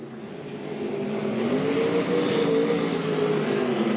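Winged dirt-track sprint car's V8 engine under throttle as it slides through a corner and passes close by, growing louder as it nears, its pitch climbing and then easing slightly near the end.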